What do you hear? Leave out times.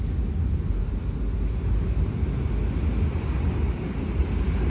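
Steady low rumble of a moving vehicle.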